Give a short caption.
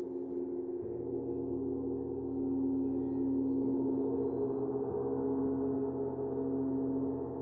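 Crystal singing bowls ringing in several sustained, overlapping tones, one being rubbed around its rim with a mallet; the strongest tone wavers in a slow, regular pulse.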